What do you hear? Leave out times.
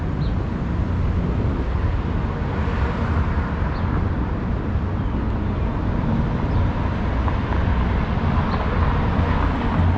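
Street traffic: a steady low rumble of road vehicles, swelling several times as vehicles pass.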